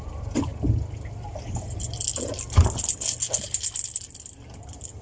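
Water splashing and dripping with scattered knocks and rattles as a hooked fish is hand-hauled on a trolling handline to the boat, one sharp knock about three seconds in and a brief hiss in the middle.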